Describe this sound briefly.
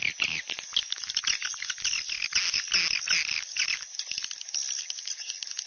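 Swiftlet calling sound: a dense, continuous twittering of high-pitched swiftlet chirps and clicks, a lure recording played to draw swiftlets into a bird house.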